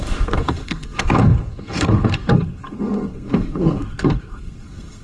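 A landing net and fishing gear being handled aboard a kayak: a string of irregular knocks and scrapes, the loudest about a second in.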